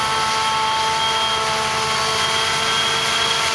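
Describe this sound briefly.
Claas Lexion 760 combine harvester working flat out in rice: a steady, loud run of diesel engine and threshing drives with a high whine on top.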